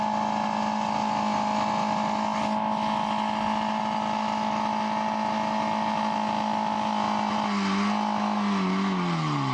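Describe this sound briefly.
Portable fire pump's petrol engine running at high revs.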